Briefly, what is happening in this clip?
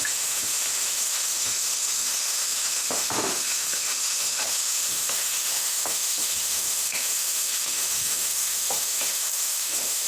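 Chopped onions sizzling in hot oil in a kadhai (wok), just tipped in to be fried until browned, while a wooden spatula stirs them with scattered scraping taps against the pan. The sizzle starts loudly as the onions go in and eases slowly.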